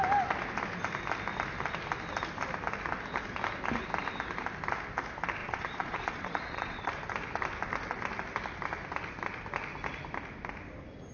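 Large indoor arena audience applauding steadily, the clapping fading and dying away about a second before the end.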